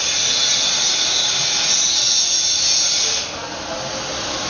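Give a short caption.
Automatic krupuk slicing machine running, its blade slicing a log of cracker dough with a high scraping rasp.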